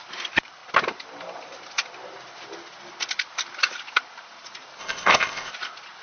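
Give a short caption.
Hard plastic parts of a Furby's gear-and-linkage mechanism clicking, knocking and rattling as it is pried apart and handled with a screwdriver. The clicks are scattered and irregular, with a handful of louder snaps and knocks among them.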